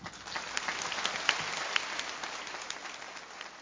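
Audience applause, swelling over the first second and tapering off toward the end.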